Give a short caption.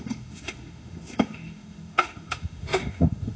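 A steel tire iron and wheels being handled: a string of irregular sharp metallic clinks and knocks.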